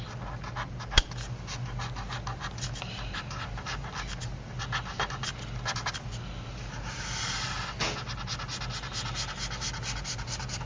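Felt-tip highlighter scratching on paper in quick back-and-forth strokes, drawing a zigzag outline. There is a sharp click about a second in.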